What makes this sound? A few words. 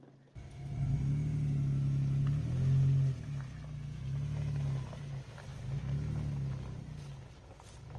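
SUV engine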